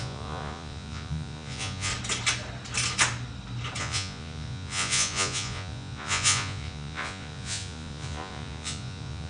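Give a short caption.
Vertical blinds being handled at the window: irregular clusters of light plastic clicks and rattles from the vanes and headrail, over a steady low hum.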